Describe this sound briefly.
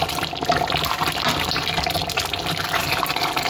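Thick chicken curry bubbling and being stirred in a stainless steel pot with a plastic spoon, a steady wet crackle with occasional sharp clicks and knocks of the spoon on the pot.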